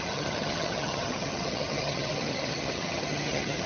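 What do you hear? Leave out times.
Whitewater rapids on the Galana River rushing steadily over rock, a continuous deep roar of churning water.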